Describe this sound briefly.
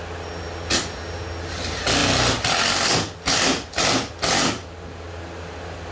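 A handheld power drill run in several short bursts against the canoe's gunwale, as the replacement vinyl gunwale is fastened on. A short click comes just before the bursts, and a steady low hum runs underneath.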